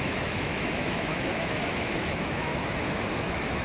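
Steady rushing of whitewater rapids, river water churning over rocks.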